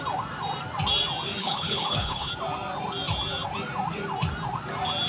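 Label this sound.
siren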